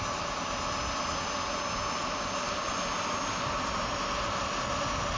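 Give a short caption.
Model turbine engine of a radio-controlled scale Bell 429 helicopter running up on the ground. It gives a high whine that rises slowly in pitch and gets steadily louder as the rotors spin up.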